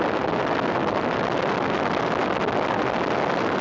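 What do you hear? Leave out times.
Steady rush of wind and road noise from an FPT fire pumper driving at speed, picked up by a microphone mounted outside the cab.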